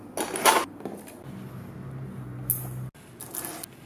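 Short rustling and handling noises as small objects are picked up off a table, the loudest about half a second in. A low steady hum sounds for a second or so in the middle and cuts off abruptly.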